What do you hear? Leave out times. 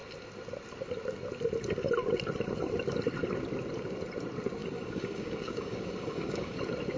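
Scuba diver breathing through a regulator underwater: two long stretches of exhaled bubbles, each ending in a short high hiss that cuts off suddenly, with quieter water noise between them.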